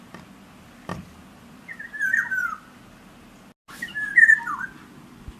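Black-naped oriole giving two short, fluty whistled phrases of gliding notes about two seconds apart, the second one louder. A single light tap comes about half a second in, before the first phrase.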